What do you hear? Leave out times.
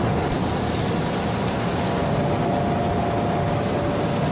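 Cubes of foie gras sizzling as they sear in a hot, dry sauté pan, cooking in their own rendered fat.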